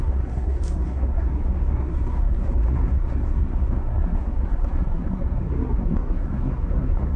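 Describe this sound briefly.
Car driving on the highway, heard from inside the cabin: a steady low rumble of engine and road noise.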